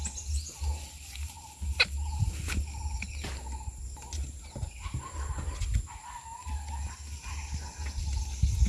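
A rose-ringed parakeet caught in a net flapping, and the net rustling and clicking as it is handled and cut free, over a steady low rumble.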